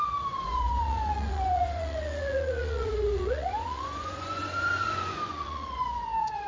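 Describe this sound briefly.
Fire truck siren wailing, heard from inside the cab. Each cycle rises quickly.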